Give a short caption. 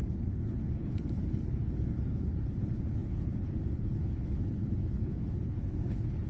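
Steady low rumble inside the cabin of a Boeing 787-9 climbing after takeoff: its Rolls-Royce Trent 1000 engines at climb power mixed with airflow noise, heard from a window seat behind the wing.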